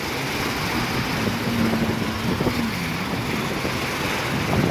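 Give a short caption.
Jet ski engine running close by, its pitch rising and falling as the rider throttles and turns, over wind and surf noise.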